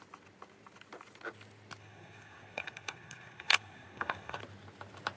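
Screwdriver undoing the screws of a motorcycle's plastic airbox cover: scattered small clicks and scrapes, with one sharp click about three and a half seconds in.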